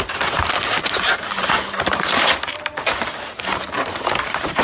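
A brown paper bag rustling and crackling as it is handled and rummaged through, a busy run of quick crinkles and small clicks.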